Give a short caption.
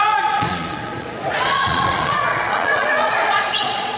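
Volleyball rally in a gymnasium: sharp ball hits and shoe squeaks on the court floor over crowd voices, echoing in the large hall.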